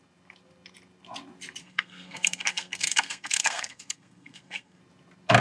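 Ratchet wrench on a 32 mm socket clicking in quick runs as it unscrews the plastic oil filter housing cap, with a short louder sound near the end.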